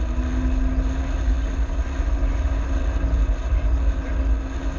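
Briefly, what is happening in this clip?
Vehicle engine running steadily while driving over a rough dirt track, a constant drone over a heavy low rumble.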